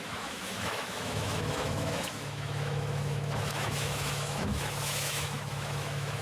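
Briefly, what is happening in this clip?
Water rushing and splashing along a small sailing dinghy's hull, with wind buffeting the microphone.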